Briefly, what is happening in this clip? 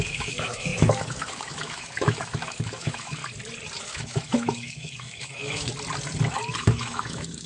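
Tap water running steadily into a stainless steel bowl while a raw whole chicken is rinsed by hand, with splashing and a few short knocks against the bowl.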